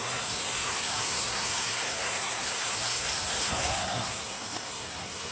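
Wind blowing over a phone microphone: a steady hiss with uneven low rumbling buffets.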